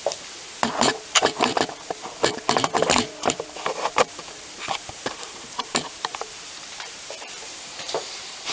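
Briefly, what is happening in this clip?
Handling noise of a camera being fitted back onto its tripod.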